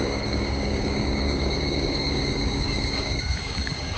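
A steady, high insect trill over a low rumble that eases off about three and a half seconds in.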